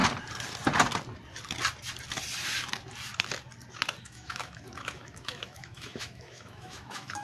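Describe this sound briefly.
A dog eating dry kibble from a metal bowl: irregular chewing, with clinks of kibble and muzzle against the bowl.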